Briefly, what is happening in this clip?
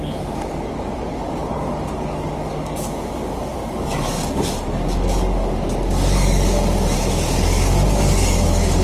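City bus engine running at a steady low idle, heard from inside the cabin.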